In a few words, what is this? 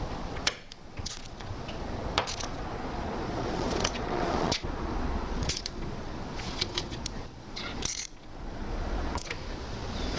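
hand tools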